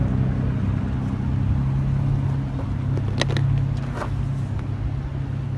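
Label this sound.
car engine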